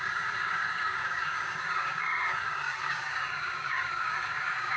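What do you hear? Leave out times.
Steam from a La Pavoni Europiccola's single-hole steam wand hissing steadily into a pitcher of milk as it is steamed and frothed. The hiss slowly grows louder.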